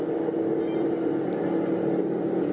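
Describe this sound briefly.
Engine sound of a Tamiya 1/16 Centurion radio-controlled tank, played by its sound unit, running at a steady pitch while the tank drives.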